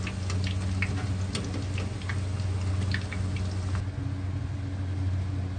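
Hot oil crackling and popping around corn fritters deep-frying in a wok, in scattered sharp pops that stop abruptly about three and a half seconds in. A steady low hum runs underneath.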